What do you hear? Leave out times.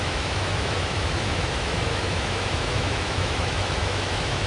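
Waterfall giving a steady rushing hiss, with a low, unsteady rumble underneath.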